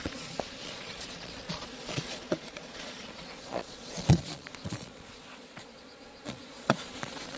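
Honeybees buzzing steadily around an open hive, with scattered knocks and rustles as the hive's cover and cloth sheet are lifted off; the loudest knock comes about halfway through.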